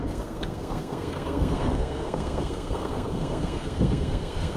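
Wind rushing over the microphone of a moving mountain bike, a steady low rumble with a few faint knocks and rattles from the bike on the trail.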